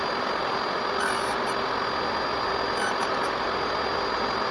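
Steady hum of a workshop machine running.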